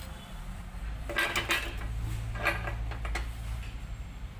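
Metal parts clinking and scraping on a steel workbench top: a scooter's face-drive pulley and a disc brake cover being set down and fitted together, with a quick cluster of clinks a little over a second in and two more single clinks later, over a low steady hum.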